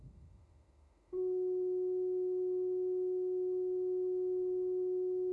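A fading rumble gives way, about a second in, to a loud steady tone at one low-mid pitch with faint overtones, starting suddenly and holding unchanged.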